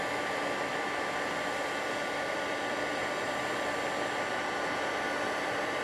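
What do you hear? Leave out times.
Handheld craft heat tool blowing steadily, a rush of air over a steady motor whine, as it dries wet watercolor paint on a card panel.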